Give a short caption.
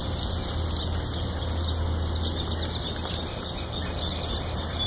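Japanese beetles flying in to a Bag-A-Bug trap: a low buzz of wings throughout, with many scattered light ticks as beetles strike the plastic vanes.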